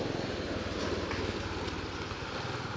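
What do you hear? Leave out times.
A motor vehicle passing.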